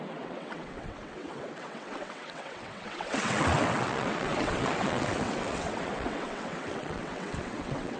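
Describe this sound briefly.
Sea waves washing onto the shore, with wind buffeting the microphone.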